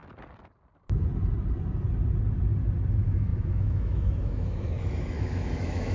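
Loud, steady rumble of a car driving along, heard from inside the car with the window near the microphone, starting abruptly about half a second in.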